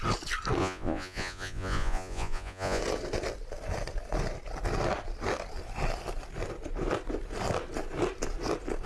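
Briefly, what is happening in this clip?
Soft frozen ice ball coated in green barley powder being bitten and chewed close to the microphone: a dense, continuous run of wet crunches and crackles as the soft ice breaks up in the mouth.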